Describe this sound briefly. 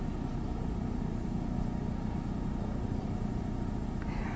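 Steady low rumble and hiss of room tone in a talk hall.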